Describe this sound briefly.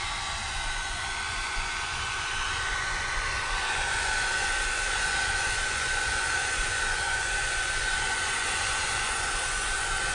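Handheld ceramic hot air brush (a hair-dryer-style styling tool) blowing steadily: an even airy rush with a thin high whine.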